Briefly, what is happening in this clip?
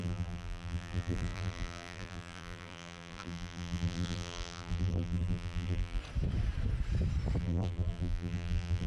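Electric RC touring cars running laps, their motors giving faint whines that rise and fall with throttle, over a loud, uneven low rumble.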